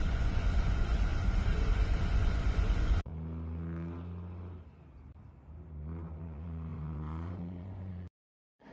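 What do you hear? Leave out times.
Semi-truck diesel engines running at low speed across several short clips.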